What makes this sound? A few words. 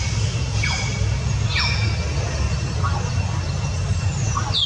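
animal call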